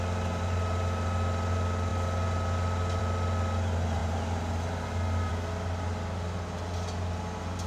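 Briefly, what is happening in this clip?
Bobcat S450 skid steer loader's diesel engine running steadily under work as the loader scoops soil, drives and raises its bucket, giving a deep, even hum.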